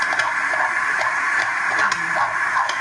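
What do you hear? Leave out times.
Fetal heartbeat on a Doppler ultrasound, a steady hiss pulsing with each beat, heard through a television speaker.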